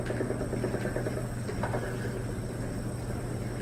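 A wooden spinning wheel turning as wool is spun, giving a faint, steady low hum and soft whir.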